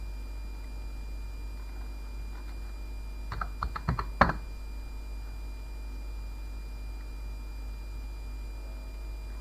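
A quick run of about six computer keyboard keystrokes lasting under a second, about three and a half seconds in, the last one the loudest. Otherwise a quiet room with a steady low electrical hum.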